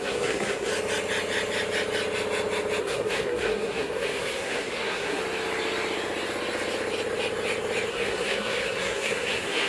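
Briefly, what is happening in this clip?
A motor or engine running steadily.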